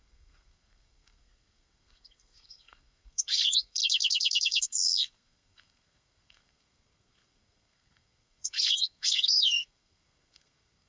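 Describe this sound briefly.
European goldfinch singing.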